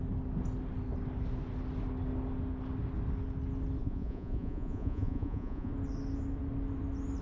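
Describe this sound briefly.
Car driving at a steady pace: a dense road and engine rumble with a steady low hum.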